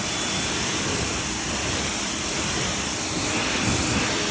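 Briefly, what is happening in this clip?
Electric pressure washer spraying through a 40-degree nozzle, rinsing foam off a truck's painted panels, wheel and the pavement: a steady hiss of the water jet that swells and eases as the spray sweeps across the surfaces.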